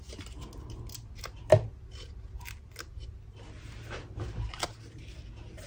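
Paper and card being handled on a craft mat along with a sheet of 3D foam adhesive dots: faint rustles and scattered light clicks, with one sharper tap about one and a half seconds in.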